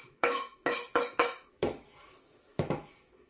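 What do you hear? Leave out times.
Kitchen knife scraping and knocking chopped herbs off the edge of a wooden cutting board into a plastic bowl. There are about ten sharp clinks, each with a brief metallic ring, at irregular intervals.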